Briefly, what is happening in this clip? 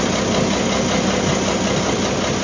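Houseboat engine running steadily underway, a constant low drone with a steady hiss over it.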